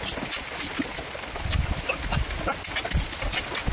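A spade digging into stony soil: irregular sharp clicks and scrapes of the blade against stones and earth, with a few dull thuds as it is driven in.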